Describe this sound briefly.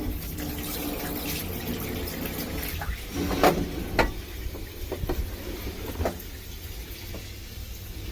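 Water running from a kitchen faucet into a stainless steel sink. The flow is driven by a 50-litre pressure accumulator tank rather than an electric pump.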